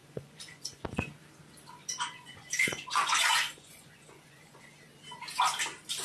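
A cat pawing at water in a plastic basin: faint splashing and sloshing in two bouts, about two and a half and five and a half seconds in, after a few sharp clicks about half a second in.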